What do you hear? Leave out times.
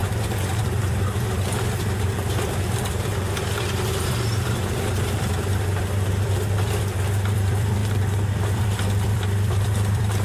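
Tuk-tuk (auto rickshaw) engine running steadily with a low hum while the vehicle drives, with frequent knocks and rattles.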